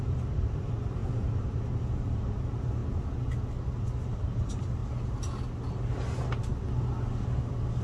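Steady low hum, with a few faint short clicks and taps of small objects being handled.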